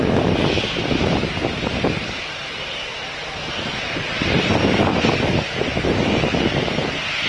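Embraer 175 jet airliner's twin GE CF34-8E5A1 turbofans at takeoff thrust during the takeoff roll: a continuous jet rush that dips slightly midway and swells again after about four and a half seconds.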